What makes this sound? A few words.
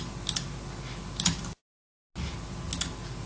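computer keyboard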